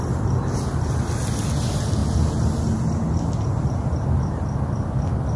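Crickets chirping in a steady, even rhythm of about three to four high chirps a second, clearest in the second half, over a steady low rumble.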